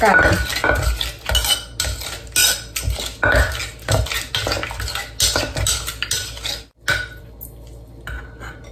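Wooden pestle and metal spoon knocking and scraping in a clay mortar as a wet som tam dressing with tomatoes is tossed together. The knocks are irregular and come thickly for about seven seconds, then thin out to a few faint clicks.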